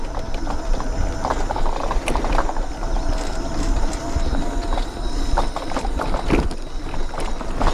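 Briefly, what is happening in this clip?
Mobility scooter riding over a bumpy dirt trail: a steady wind rumble on the microphone.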